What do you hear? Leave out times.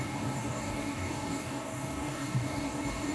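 Stand mixer running at high speed, its balloon whisk whipping egg whites into Italian meringue as hot sugar syrup goes in. It makes a steady motor whir.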